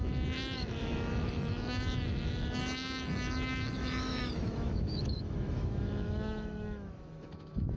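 Snowmobile engine running hard, a buzzing whine whose pitch rises and falls several times with the throttle, over low wind rumble. It fades about six and a half seconds in, and near the end a gust of wind hits the microphone.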